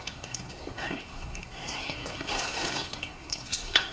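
Giant gummy candy being chewed, with wet squishy mouth sounds and many small sticky clicks.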